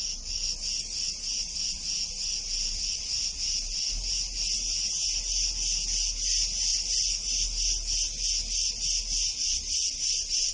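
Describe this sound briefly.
Cicadas singing.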